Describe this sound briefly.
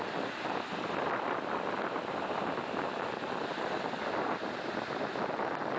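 Ocean surf and seawater washing over a rocky tidepool shelf, a steady rushing noise.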